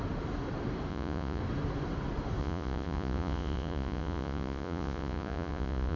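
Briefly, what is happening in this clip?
Outdoor harbourfront ambience: a steady low rumble with general city and harbour noise.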